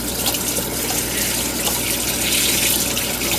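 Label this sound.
water tap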